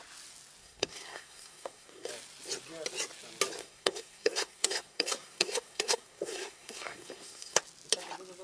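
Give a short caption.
Slotted steel spatula scraping and stirring scrambled egg and tomato around a metal kadai in quick rasping strokes, over a light sizzle of frying.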